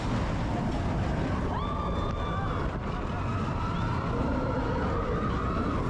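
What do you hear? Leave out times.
Expedition Everest roller coaster train running along the track, a steady loud rumble mixed with wind on the microphone.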